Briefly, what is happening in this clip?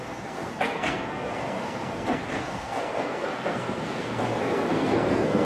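Seibu 001 series Laview electric train running into the platform.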